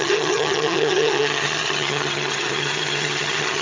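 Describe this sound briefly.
Countertop food processor motor running steadily, its blade grinding pecans, dates and carob powder into a paste.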